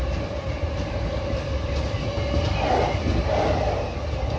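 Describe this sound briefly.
JR E231 electric commuter train running along the track, heard from the driver's cab.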